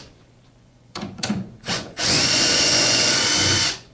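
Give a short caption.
Cordless drill with a 5/16-inch socket unthreading a mounting screw.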